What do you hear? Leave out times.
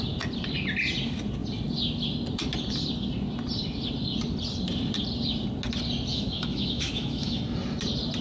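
Small birds chirping continuously, with a falling call a few times. Now and then a light click of a metal screwdriver against the brake caliper as a piston dust seal is worked into place.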